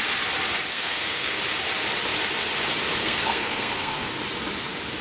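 Roast pan juices poured into a skillet of hot, caramel-brown oil-and-flour roux, hissing and sizzling loudly as they flash to steam. The hiss holds steady, then eases slowly in the second half.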